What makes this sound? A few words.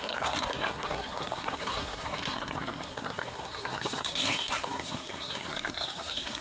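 pot stirring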